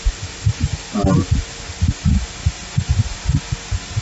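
Soft, irregular low thuds, about three or four a second, over a faint steady hum, with a short spoken 'uh' about a second in.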